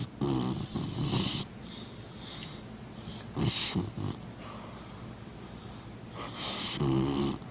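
Beagle snoring quite loud in deep sleep: three loud snores about three seconds apart, with softer snoring breaths between them.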